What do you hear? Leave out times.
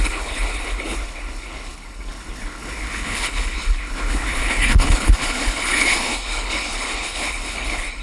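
Snowboard sliding and carving down soft spring snow, the edge rasping with rushing wind over a GoPro's microphone.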